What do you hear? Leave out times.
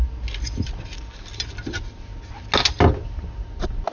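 Small metallic clicks and clinks from hands handling a metal computer radiator-and-fan assembly and its screws. A few separate clicks come first.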